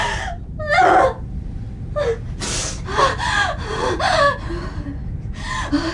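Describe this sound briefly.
A young woman crying: a string of gasping sobs and short broken wails, with pauses between them.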